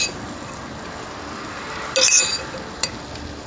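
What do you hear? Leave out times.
Metal cookware and utensils clinking and scraping in irregular taps, with a faint steady sizzle of food in a pan underneath.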